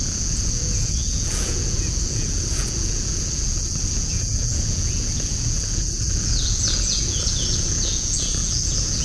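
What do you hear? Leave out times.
A steady, high-pitched insect chorus of crickets or katydids over a low, constant rumble.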